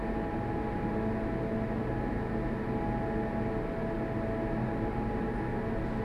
Oslo, St Olavsgate, KUNSTINDUSTRIMUSEET
Norway, Oslo, museum, air conditioning, binaural